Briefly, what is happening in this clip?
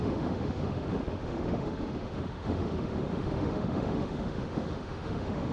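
Wind rushing over the microphone of a camera on a moving motorcycle, a steady loud roar of air with road and engine noise underneath.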